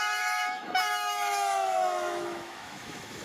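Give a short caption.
ÖBB Railjet passenger train sounding its horn in two loud blasts, each a chord of several tones.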